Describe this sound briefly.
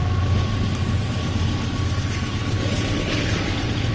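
Steady low rumble of a freight train with a few faint steady ringing tones.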